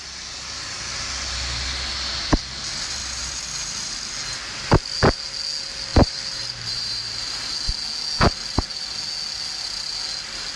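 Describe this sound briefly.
Electric angle grinder running and grinding on the metal cylinder of a Kriss 110cc motorcycle engine: a steady, high-pitched grinding hiss over a constant motor whine.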